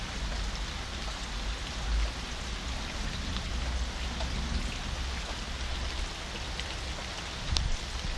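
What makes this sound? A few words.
rain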